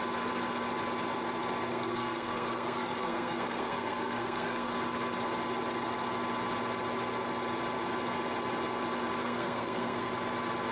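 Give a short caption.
A few metal clinks and knocks as the bolt blank is reset in the chuck.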